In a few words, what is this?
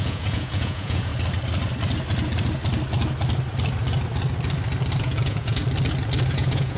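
motorcycle engine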